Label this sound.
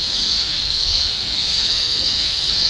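insects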